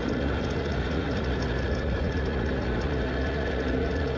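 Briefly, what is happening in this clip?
Can-Am Outlander 650 ATV's V-twin engine running at a steady cruising speed, its pitch wavering only slightly, over the rush of tyres on a dirt and gravel trail.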